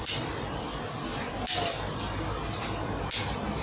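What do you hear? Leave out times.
Bonsai pruning scissors snipping the shoots of an elm forest bonsai.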